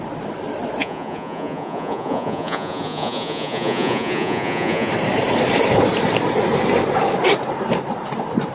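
A passing vehicle's steady rush, swelling to a peak about five and a half to six and a half seconds in and then easing off, with a few faint clicks over it.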